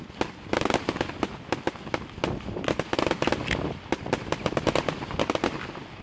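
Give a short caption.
Aerial fireworks display: a dense, rapid crackle of many sharp bangs from bursting shells.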